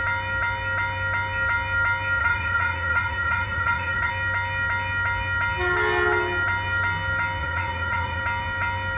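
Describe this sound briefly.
A grade-crossing warning bell starts ringing with a steady, rapid pulse. Over it a Caltrain locomotive horn sounds the crossing signal: two long blasts, a short one.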